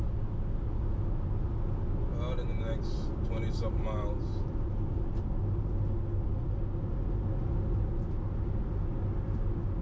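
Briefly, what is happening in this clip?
Steady low road rumble of a car cruising at highway speed, heard from inside the cabin: engine and tyre noise at an even level.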